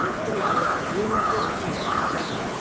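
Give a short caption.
A crow cawing over and over.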